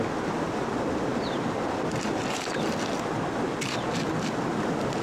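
Steady wash of flowing shallow river water, with a few brief sharp knocks about halfway through and again near the end.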